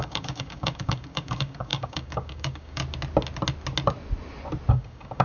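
Rapid, irregular light clicks and taps, several a second, with two louder knocks near the end.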